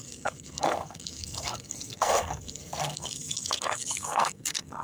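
A stick scratching lines into dry, cracked soil: a series of short, uneven scrapes, the loudest about two and a half and four and a half seconds in.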